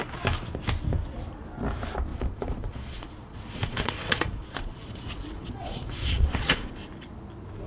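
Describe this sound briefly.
A sheet of printed paper being folded and creased by hand: irregular rustling and crinkling, with many sharp taps and clicks as fingers press the folds against the tabletop.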